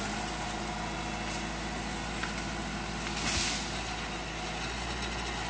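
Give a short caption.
Hitachi hydraulic excavator's diesel engine running steadily under work, with a few short, sharp knocks spread through.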